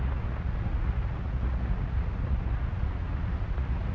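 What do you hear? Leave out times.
A steady deep rumbling noise with hiss over it, with no distinct events or pitch.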